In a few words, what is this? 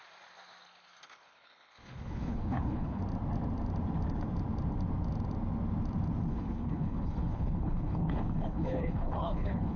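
diesel truck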